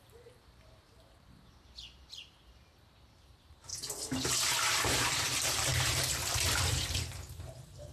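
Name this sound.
water pouring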